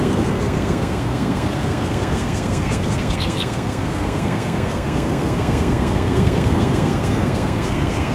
富山村, Beinan Township - Birds and waves
birds, Sound of the waves, The weather is very hot
Zoom H2n MS +XY